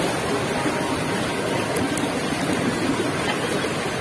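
Steady rushing of a shallow rocky stream, with a few faint clicks near the start and about two seconds in.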